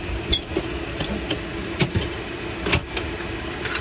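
Steel ammo-can battery box handled, set down and its latched lid opened: a string of sharp metallic clanks and clicks, the loudest about two and three seconds in, over a steady low hum.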